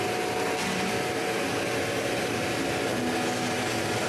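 Steady background hum with hiss, holding one level throughout.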